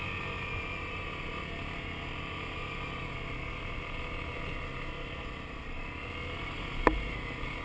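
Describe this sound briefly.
Motorcycle engine running as it rides a gravel forest track.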